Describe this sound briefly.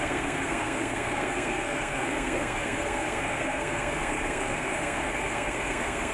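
Cremation furnace running with the fire burning in its chamber: a steady, even rushing noise that does not change.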